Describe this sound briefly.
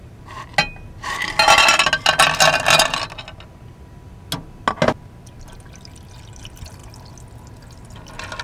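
Clams being handled in a frying pan: a few short clatters of shells on metal.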